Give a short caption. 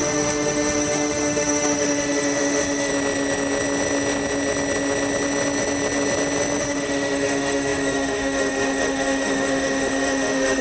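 Radio-controlled model airplane's motor and propeller, heard from on board: a steady droning whine over rushing air.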